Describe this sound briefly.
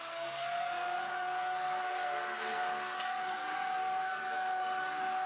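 Blade 180 CFX RC helicopter's electric motor and rotor spooling up.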